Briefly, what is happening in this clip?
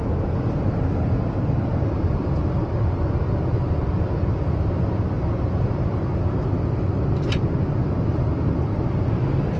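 Steady in-flight cabin noise of a Boeing 777-300ER: an even low rumble of engines and airflow.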